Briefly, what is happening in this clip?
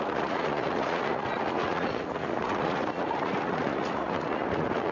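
Wind buffeting the microphone over indistinct chatter of players and spectators.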